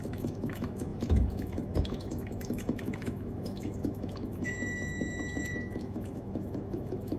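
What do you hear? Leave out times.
Olive oil poured in a thin stream from a bottle onto a pot of peeled garlic cloves: faint trickling with many small ticks and drips over a low steady hum.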